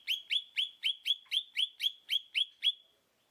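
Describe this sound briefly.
Cucak ijo mini (small green leafbird) singing in four bouts.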